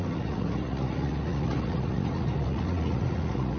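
Riding lawn mower's engine running steadily at work speed, a constant low hum while it mows.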